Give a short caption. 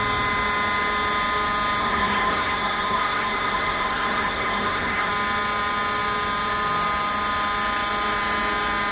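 Small CNC router's spindle motor running at speed with a steady whine of several tones while its bit carves a white foam block.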